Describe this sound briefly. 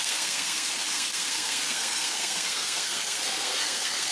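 Steady rush of a small jungle stream running over rocks, with occasional sharp clicks.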